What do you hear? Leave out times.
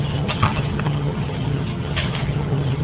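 A dry, crumbly dirt block being broken apart by hand, with crumbs and dry dust pouring into a shallow tub of water.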